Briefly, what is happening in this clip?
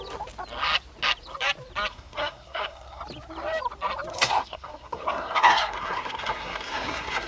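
Domestic geese and chickens calling.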